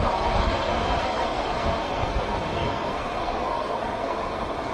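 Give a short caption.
CSX freight train rolling past on the rails, a steady rolling noise that slowly fades as the cars go by.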